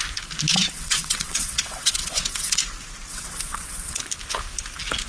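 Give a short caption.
Snow crunching underfoot.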